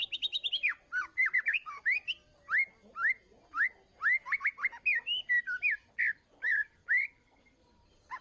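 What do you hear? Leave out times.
White-rumped shama singing loudly in varied phrases of clear whistles, buzzy trills and fast runs of sharp repeated notes.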